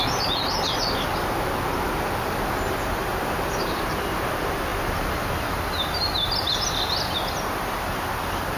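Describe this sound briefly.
Outdoor ambience with a steady background hiss.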